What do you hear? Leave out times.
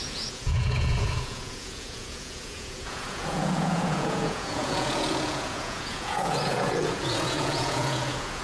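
Big cat roaring and growling.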